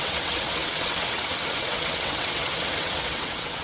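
Overflow water from a full reservoir gushing out of two outlets in a stone dam wall and splashing onto a concrete channel below: a steady rushing splash, a little fainter near the end.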